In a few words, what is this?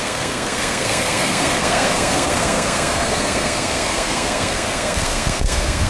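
ocean waves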